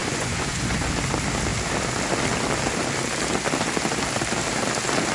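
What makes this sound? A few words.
rain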